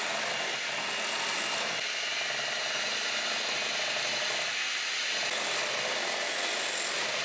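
Electric kitchen mixer running steadily, beating muffin batter in a bowl.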